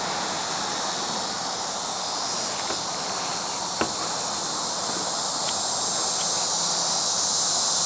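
Steady chirring of insects, with a faint click about two and a half seconds in and a slightly sharper one about three and a half seconds in.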